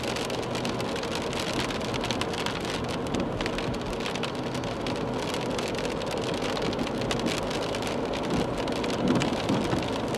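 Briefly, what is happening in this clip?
Raindrops pattering on the windshield of a moving BMW 320d, heard inside the cabin over the steady hiss of tyres on wet road and the car's running noise.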